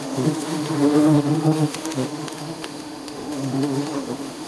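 A swarm of stirred-up giant honey bees buzzing around their opened nest, making a dense, wavering drone.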